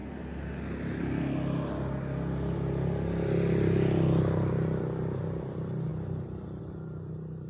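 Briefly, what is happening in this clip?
A motor vehicle passes by.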